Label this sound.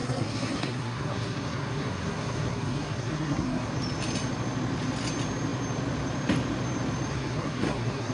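fire engine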